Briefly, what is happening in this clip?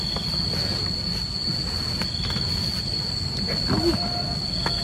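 Insects droning in one steady, unbroken high-pitched buzz.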